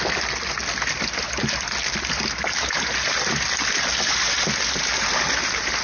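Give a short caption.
Water splashing and trickling as a long-handled dip net scoops live fish from a bamboo-screen fish pen. Irregular short knocks and slaps run through it.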